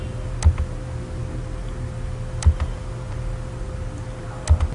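Computer mouse button clicking three times, about two seconds apart, each click a quick double tick, over a steady low electrical hum.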